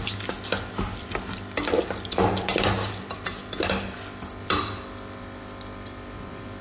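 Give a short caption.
A wooden spatula scrapes and knocks against the inside of an aluminium pressure cooker as rice is stirred and sautéed in hot oil, with a light sizzle underneath.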